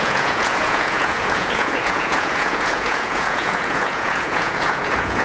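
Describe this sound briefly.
Audience applauding steadily, a dense mass of clapping hands.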